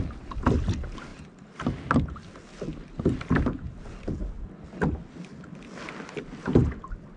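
Water slapping against the plastic hull of a Hobie Compass kayak, in irregular short splashy knocks about one or two a second.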